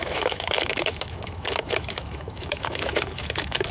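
Thin plastic seedling module tray crinkling and crackling by hand in a run of quick, irregular clicks, as lettuce plug plants are squeezed out of their cells.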